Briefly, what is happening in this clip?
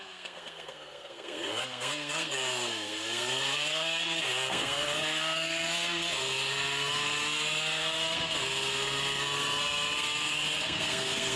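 Two-stroke 50 cc engine of a 2004 Rieju SMX moped on its standard exhaust, accelerating hard through the gears.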